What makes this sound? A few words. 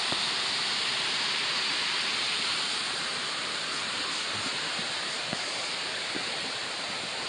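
waterfall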